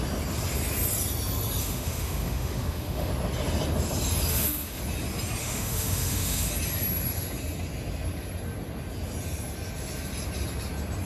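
Empty CSX autorack freight cars rolling past at speed: steady noise of steel wheels on the rails.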